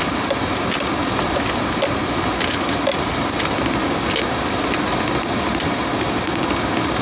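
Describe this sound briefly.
Cabin noise of a vehicle driving slowly along a dirt trail.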